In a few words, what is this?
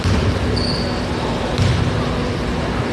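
basketball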